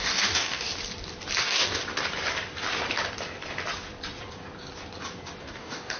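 Plastic chocolate-bar wrappers crinkling and rustling as they are torn and peeled open, with sharp crackles for the first few seconds, then only a few softer rustles.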